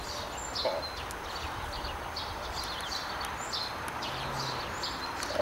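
Small birds chirping faintly, many short high notes scattered throughout over a steady outdoor hush, with a soft lower sound about a second in and again near the end.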